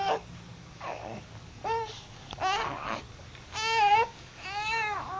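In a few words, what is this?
baby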